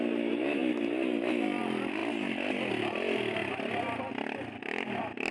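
Motocross dirt bike engine revving up and down in quick, uneven throttle surges, with spectators' voices underneath.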